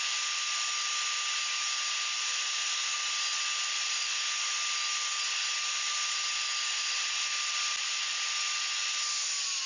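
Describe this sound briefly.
Router spindle motor of a woodworking milling machine spinning up to a steady high whine, with a straight bit cutting a slot into a wooden cylinder.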